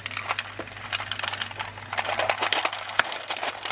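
Sugar-shelled chocolate Mini Eggs clicking and clattering as they are dropped a few at a time into a plastic bowl, in quick irregular runs of small knocks.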